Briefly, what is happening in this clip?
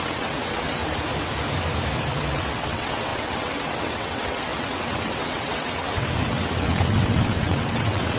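Heavy rain pouring down on a yard and its trees: a steady, even hiss.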